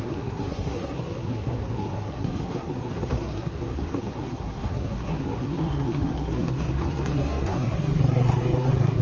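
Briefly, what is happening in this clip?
Street traffic rumbling steadily.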